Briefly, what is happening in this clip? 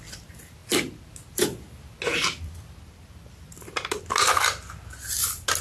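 Glossy white slime being stretched and pulled apart by hand, crackling and tearing in quick runs of small pops.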